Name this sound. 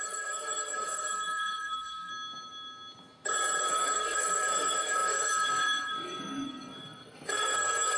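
telephone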